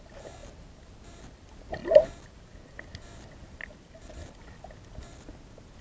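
Muffled underwater sound through a submerged camera's waterproof housing: a faint steady hiss with a short, louder burst of water noise about two seconds in and a few faint clicks.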